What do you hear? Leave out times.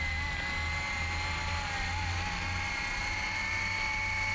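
Mini fixed-pitch RC helicopter in flight: a steady motor and rotor whine whose pitch drifts slowly up and down as the throttle changes, over a low rumble.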